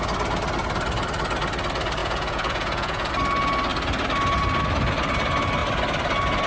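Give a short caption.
A steady tractor-engine running sound.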